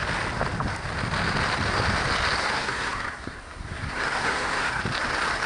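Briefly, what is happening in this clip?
Skis hissing and scraping over groomed snow on a downhill run, with wind buffeting the goggle camera's microphone.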